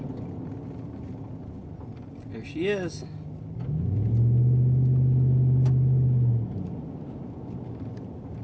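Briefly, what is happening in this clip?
Vehicle engine running with a steady low hum, heard from inside the cab.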